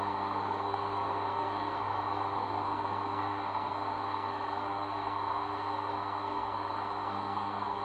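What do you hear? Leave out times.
Mini lathe running under power, its motor and gear drive giving a steady whine with several pitches while a metal bar is turned.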